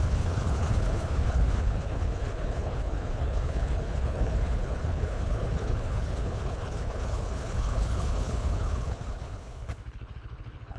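CFMOTO 650NK's parallel-twin engine running under wind noise while the bike is ridden. Near the end the wind noise falls away as the bike comes to a stop, and the engine idles.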